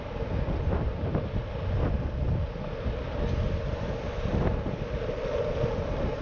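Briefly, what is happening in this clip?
Riding a folding bicycle in city traffic: steady wind noise on the microphone and tyre rumble.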